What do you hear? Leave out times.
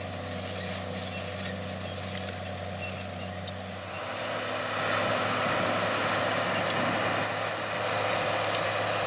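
John Deere diesel tractor engines running steadily under load, pulling corn planters.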